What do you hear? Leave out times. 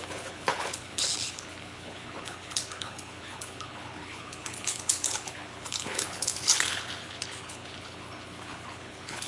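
Intermittent rustling and crinkling of packaging and paper shred in a cardboard box, with light taps and clicks.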